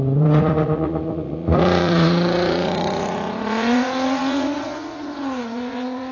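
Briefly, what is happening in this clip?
Volkswagen Golf R32's 3.2-litre VR6 through an aftermarket DP exhaust, accelerating hard away.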